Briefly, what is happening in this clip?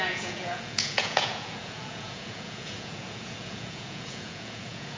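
Steady low hum of gym room noise.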